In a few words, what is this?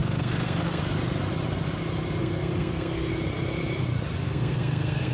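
vehicle engine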